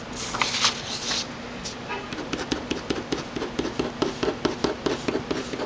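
Uni-Ball Vision RT 0.6 mm rollerball pen scratching on paper as a row of small crosses is drawn, short strokes about three or four a second from about two and a half seconds in. Before that, a hand rustles and slides across the sheet.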